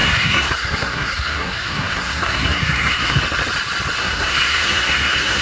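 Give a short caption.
Small gas engine of a motorized bicycle running while riding.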